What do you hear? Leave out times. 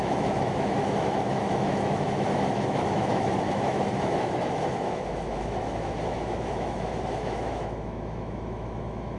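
Tractor-driven grain auger running, with shelled corn being unloaded from a grain truck into its hopper: a dense, even rattling rumble.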